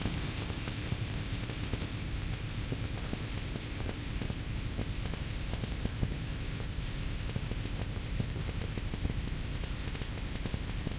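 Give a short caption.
Steady electrical hum with hiss over it, unchanging throughout, from the recording's own noise; the soundtrack holds no other sound.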